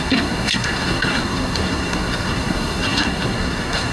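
Sharp clicks and taps of metal crab tongs and crab shells as blue crabs are picked out of a cooler and sorted into a bushel basket. About four quick clicks come in the first second and a half, then a few fainter ones around three seconds in.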